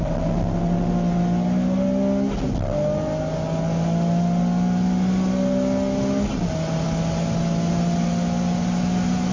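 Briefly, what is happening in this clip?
Nissan 350Z's VQ35 V6 under hard acceleration, heard from inside the cabin.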